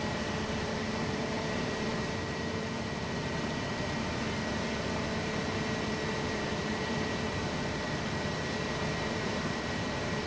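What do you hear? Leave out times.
Large forklift's engine running steadily, heard from inside the operator's cab.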